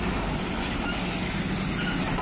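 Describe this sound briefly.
Heavy diesel trucks pulling lowbed trailers loaded with excavators, their engines running as they roll past, over traffic noise.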